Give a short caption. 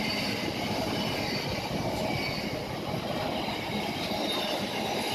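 Pacific National freight train passing close by.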